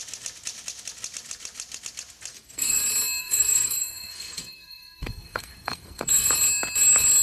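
Manual typewriter keys clacking rapidly for about three and a half seconds. Then a telephone bell rings twice, with a few knocks between the rings.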